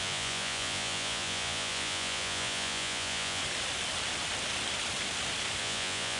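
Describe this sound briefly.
A small waterfall, creek water spilling over a rock ledge, making a steady rushing hiss. The sound is bright and high with little low rumble, and it does not change.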